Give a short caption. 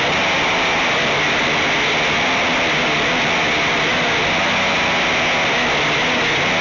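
A drone's electric motors and propellers buzzing loudly, picked up by the drone's own onboard camera. Several pitches waver up and down as the motors change speed.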